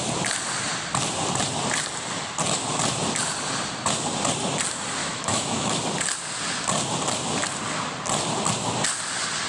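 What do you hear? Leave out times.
Several pairs of tinikling poles knocked on a wooden gym floor and clapped together in the tinikling beat, a steady repeating rhythm of knocks.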